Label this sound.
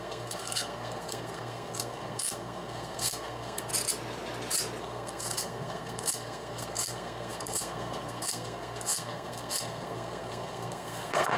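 wire scraping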